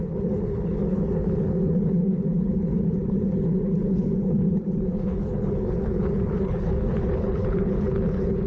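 Steady low rumble of wind buffeting a GoPro's microphone on a bicycle descending at speed, with faint light ticks in the second half.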